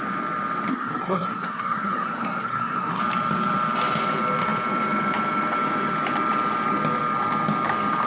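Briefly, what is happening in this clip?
An OO gauge model Class 150 DMU running out of the station, with a steady high motor whine.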